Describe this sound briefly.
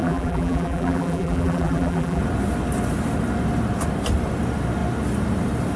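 Steady low rumble of a car's engine running at low speed, heard from inside the cabin.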